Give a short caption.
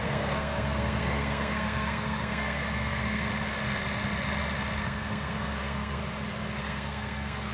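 Bobcat compact track loader's diesel engine running as the machine drives off, growing fainter as it moves away.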